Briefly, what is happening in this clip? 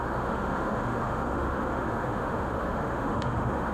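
Steady road and tyre noise of a car cruising at highway speed, heard from inside the cabin, dull and mostly low in pitch.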